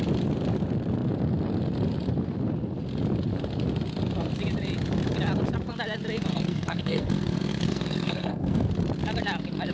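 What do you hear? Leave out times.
A motorcycle engine runs steadily at riding speed, a low hum under rough, gusty wind noise on the phone's microphone.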